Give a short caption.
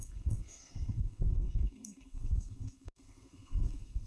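Dried red chillies, garlic and shallots sizzling and crackling in hot oil in a black iron kadai.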